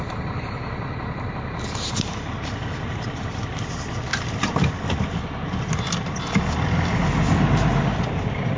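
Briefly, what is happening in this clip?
A steady, unchanging mechanical hum, like an idling engine.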